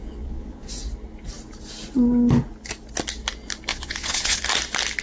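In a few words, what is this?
foil wrapper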